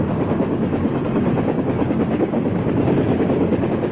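UH-1 Huey helicopter running with its main rotor turning, a steady rapid thudding of the blades over the turbine, as it lifts into a low hover.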